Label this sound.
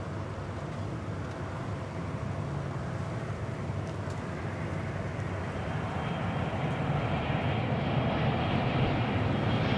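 jet engine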